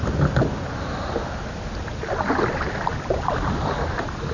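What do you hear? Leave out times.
Handling noise in a plastic fishing kayak.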